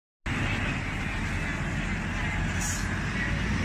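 Road traffic beside a bus stop: a steady low rumble of bus engines and traffic that cuts in abruptly about half a second in, with a brief high hiss about three seconds in.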